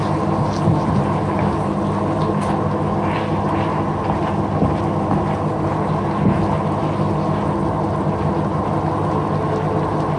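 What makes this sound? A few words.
spatula stirring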